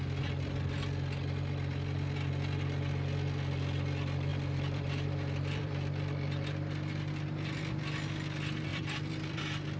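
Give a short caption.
1950 McCormick Farmall H's four-cylinder engine running steadily under load while pulling a side-delivery hay rake through cut hay.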